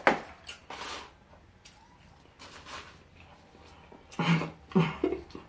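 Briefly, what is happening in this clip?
Close-up mouth sounds of eating and drinking.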